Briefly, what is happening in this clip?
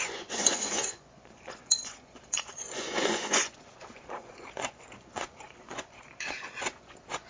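Close-up eating sounds of spicy instant ramen.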